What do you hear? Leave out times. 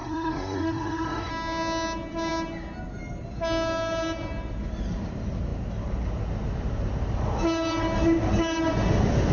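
Horn of an approaching Humsafar Express locomotive: a long blast and two shorter ones.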